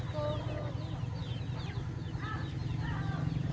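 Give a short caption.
Chickens clucking.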